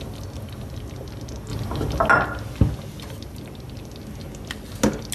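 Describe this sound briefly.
Thickened chicken corn soup simmering in an aluminium pot, with faint steady bubbling. A steel ladle knocks sharply against the pot a few times.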